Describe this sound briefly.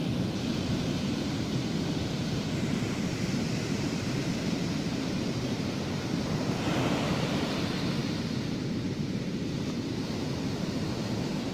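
Ocean surf breaking on a sandy beach.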